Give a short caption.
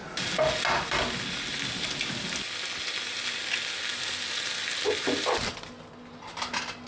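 Food sizzling in a frying pan in two stretches, with a few sharp clicks and clatters of kitchen utensils.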